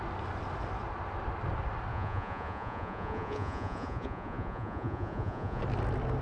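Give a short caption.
City street traffic passing during a bike ride, a steady rush of road noise with low rumble.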